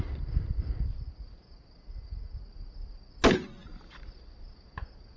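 A single rifle shot about halfway through: one sharp crack with a short echo.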